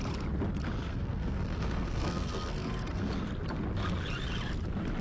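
Wind buffeting the microphone: a loud, steady low rumble with no pauses.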